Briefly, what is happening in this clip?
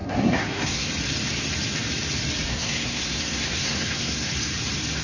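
A shower running behind a curtain.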